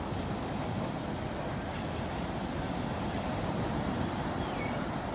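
Small waves washing onto a sandy beach, with wind on the microphone: a steady noise heaviest in the low range, swelling slightly mid-way.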